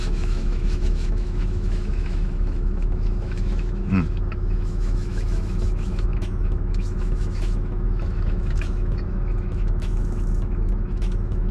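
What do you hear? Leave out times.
Steady low hum of a parked car running, heard inside the cabin.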